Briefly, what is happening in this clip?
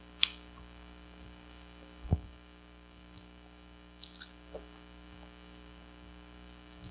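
Person chewing pasta close to a clip-on microphone.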